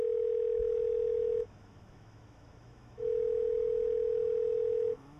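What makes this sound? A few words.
telephone tone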